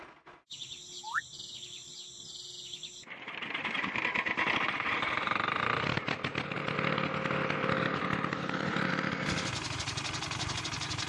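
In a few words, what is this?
chaff cutter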